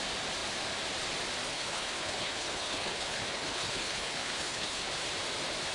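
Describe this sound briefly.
Steady, even hiss with no knocks or rhythm.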